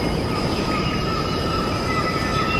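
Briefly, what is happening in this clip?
Outdoor woodland ambience: birds chirping and calling over a steady rushing background noise, with a thin, steady high-pitched tone.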